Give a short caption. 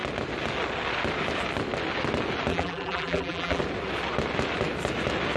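Fireworks display.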